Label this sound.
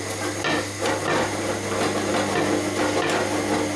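kitchenware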